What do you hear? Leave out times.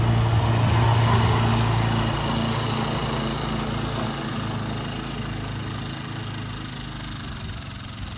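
Wolf ride-on lawn mower's engine running steadily as it mows in top gear.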